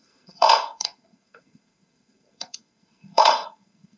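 Short, sharp click sounds as moves are played in an online chess game on a computer. A loud click comes about half a second in with a smaller one just after it, then a faint quick double click, then another loud click shortly before the end.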